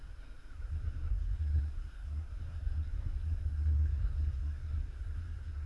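Wind buffeting a GoPro camera's microphone, a low gusting roar that comes in suddenly, swells twice and dies down near the end.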